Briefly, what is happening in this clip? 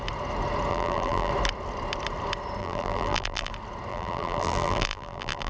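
Riding noise from an electric scooter in a city bike lane: a steady rumble of wheels and wind, with street traffic, broken by several brief dips in level.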